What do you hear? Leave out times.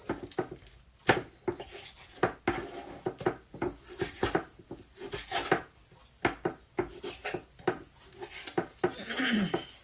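Kitchen knife cutting raw chicken breast into cubes on a wooden cutting board: irregular knocks of the blade against the board, with soft slicing and rubbing between them.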